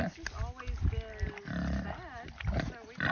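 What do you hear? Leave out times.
Pigs grunting as they eat leaves held out to them through a wire fence.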